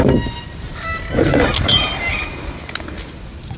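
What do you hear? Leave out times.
Small peacock bass being landed beside a plastic kayak with a lip-grip.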